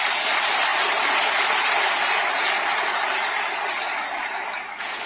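Audience applauding in a large hall, a dense clapping that starts abruptly and tapers off in the last second or so.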